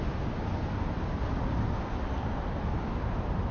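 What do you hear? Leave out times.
Wind buffeting the microphone over the steady noise of road traffic.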